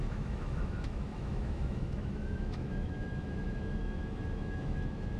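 Airbus A319 jet engines at takeoff thrust and the rumble of the takeoff roll, heard inside the cockpit as a steady, dense roar. A thin steady whine comes in about halfway through and holds.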